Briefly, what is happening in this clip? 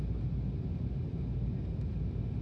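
Airliner cabin noise during the approach: the steady low drone of the engines and rushing airflow, heard from a passenger seat.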